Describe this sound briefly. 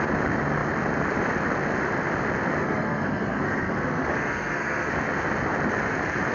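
Steady whir of a small RC plane's motor and propeller in flight, mixed with wind rushing over the onboard camera's microphone, swelling and easing slightly in level.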